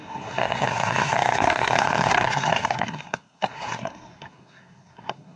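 Remote-control car's small electric motor and gears running in a buzzing burst of about three seconds, then a sharp click and a shorter, weaker burst.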